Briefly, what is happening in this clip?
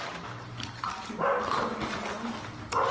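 A dog barking several times in short bursts.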